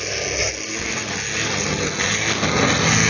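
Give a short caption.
Tramontina AP1000T corded electric string trimmer running steadily, its nylon line whirring as it cuts grass.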